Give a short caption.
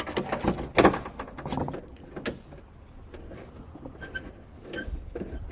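A socket wrench and metal door hardware being worked inside a 1995–2002 Toyota Corolla's rear door while the outside handle is unbolted: irregular clicks, knocks and scrapes of metal, coming in a few short spells.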